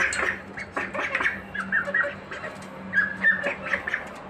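Young chickens and turkeys peeping in short, high whistled calls in irregular runs, mixed with sharp clicks of beaks pecking feed from a steel bowl.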